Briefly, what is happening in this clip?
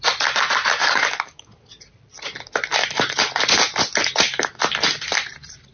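Plastic packaging of a Kinder Joy toy capsule crinkling and tearing in the fingers as it is opened, in several spells of dense crackling with short pauses between.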